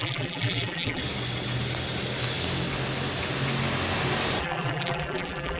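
Electric fan running with a steady whir and a low hum, with one faint click about two seconds in.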